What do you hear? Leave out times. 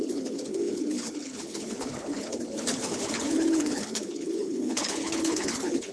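Many domestic pigeons cooing together in a loft, a dense unbroken chorus of overlapping low coos, with a few brief rustling noises now and then. The pigeons are being paired in their breeding boxes, and this cooing is typical of cocks courting hens.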